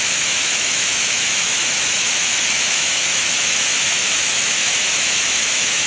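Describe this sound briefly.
Waterfall and rapids of the Hérisson river: a steady, even rush of falling and tumbling water.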